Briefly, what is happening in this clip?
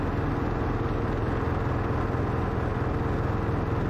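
Miniature railway locomotive, a ride-on replica of a Class 91, running steadily along the track.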